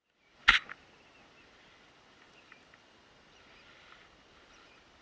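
Half a second of dead silence, then a single sharp knock a little under a second in, followed by faint steady hiss with a few soft ticks.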